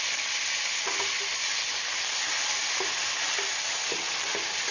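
Eggplant and potato pieces sizzling in hot oil in a stainless steel pan as they are sautéed, with a steady hiss. A steel ladle scrapes and knocks against the pan several times as the pieces are stirred.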